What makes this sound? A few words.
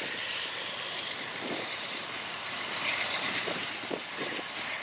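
freight train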